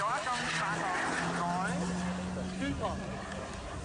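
People talking close by over a car engine droning at a steady pitch in the distance; the engine note steps down once right at the start.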